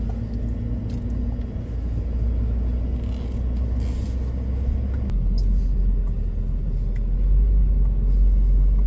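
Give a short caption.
Ford F-450 pickup truck running as it pulls away towing a travel trailer, heard from inside the cab: a steady low rumble.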